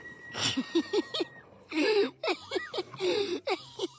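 People laughing in short, breathy bursts, with a long steady high-pitched squeal through the first second and a half.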